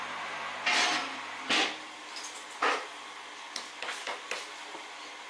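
Ceramic measuring cup knocking against a glass mixing bowl as flour is tipped out of it: three sharp knocks about a second apart, then a quick run of lighter clicks.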